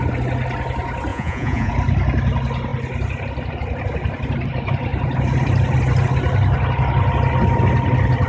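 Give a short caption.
Engine of a small wooden water-taxi boat (abra) running steadily, heard from on board as the boat crosses the water.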